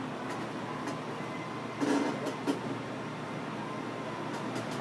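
Restaurant room noise: a steady hum with a few light clicks and a brief louder sound about two seconds in.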